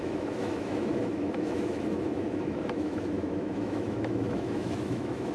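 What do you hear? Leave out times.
Heavy rain pattering on a car's body and windshield, over the steady drone of the car's engine and tyres on a wet road, heard from inside the cabin.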